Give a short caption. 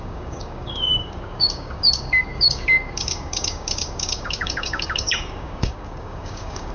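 Nightingale singing: phrases of rapid repeated notes, whistles and trills.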